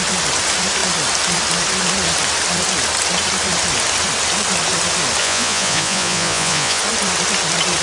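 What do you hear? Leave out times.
Steady rain: an even, unbroken hiss of rainfall.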